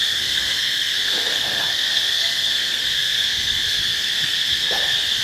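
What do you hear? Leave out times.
Steady, high-pitched drone of an insect chorus.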